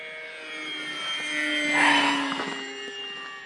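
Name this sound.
RC airplane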